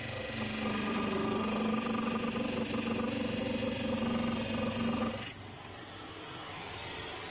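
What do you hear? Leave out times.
Bench belt-and-disc sander running with a wooden board pressed flat against the belt on its platen, sanding the board's edge down to a pencil line.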